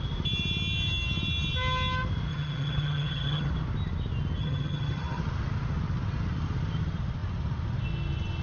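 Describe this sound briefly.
Dense city traffic of motorcycles, scooters and cars with a steady low engine rumble, and vehicle horns honking again and again.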